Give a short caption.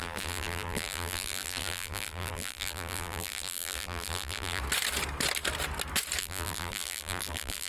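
A fax machine's plastic casing and internal parts cracking and crunching under riding boots as they stamp and grind on it: a continuous run of sharp snaps and crackles.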